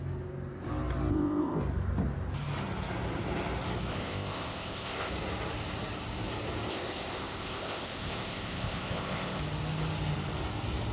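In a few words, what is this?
engine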